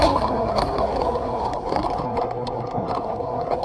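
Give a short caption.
Wind rushing over an action camera's microphone with tyres rolling and rattling over a gravel dirt road on a downhill ride, with many small knocks throughout.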